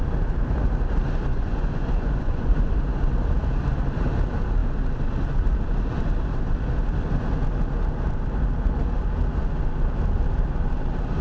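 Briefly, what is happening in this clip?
Car engine and tyre noise heard from inside the cabin as the car drives along: a steady low rumble with no change in pace.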